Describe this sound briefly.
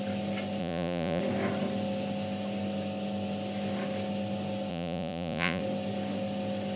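Światowit M4 impeller washing machine running a wash: a steady hum from its capacitor-run EDA SED-110-4 motor and impeller drive, under the swish of water and clothes churning in the tub.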